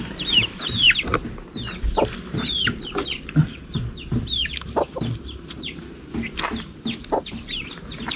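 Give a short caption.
Chickens calling.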